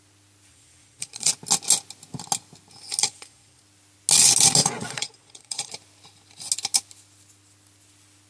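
Handling noise made of short clicks and clinks of small hard objects. A louder scraping clatter comes about four seconds in, as the camera is moved, and a few more clicks follow.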